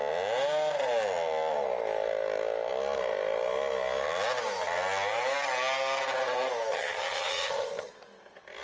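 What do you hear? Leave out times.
Honda MTX 125 two-stroke single-cylinder dirt bike engine revved hard and repeatedly, its pitch rising and falling as the rear wheel spins and slides in deep snow.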